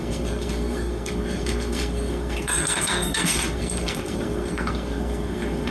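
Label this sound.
dog bowl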